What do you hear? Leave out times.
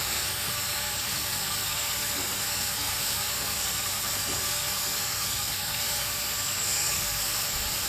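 Pressure washer running steadily: the high-pressure water jet hissing as it sprays, over the even drone of the washer's pump motor.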